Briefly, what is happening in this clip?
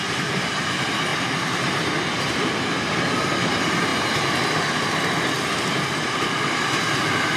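G class diesel freight train approaching and passing.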